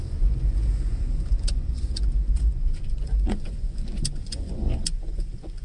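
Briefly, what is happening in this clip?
Car engine and road noise heard from inside the cabin.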